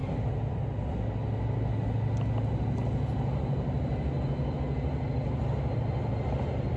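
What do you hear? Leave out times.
ET122 diesel railcar heard from inside the passenger cabin, running at speed through a tunnel: a loud, steady rumble of engine, wheels and rails.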